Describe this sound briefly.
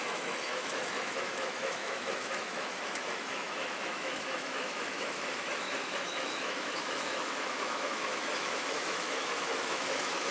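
O scale model passenger train, a K-Line New York Central Hudson pulling heavyweight Pullman cars, running past: a steady rumble of steel wheels rolling and clicking over the track.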